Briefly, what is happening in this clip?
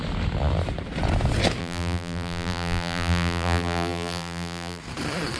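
Nylon tent door being unzipped and pushed open by hand, the fabric rustling and crumpling.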